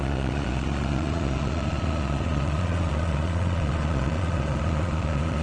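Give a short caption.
Moto Guzzi V7 III Racer's air-cooled transverse V-twin running under way, its pitch rising and falling several times as the revs change.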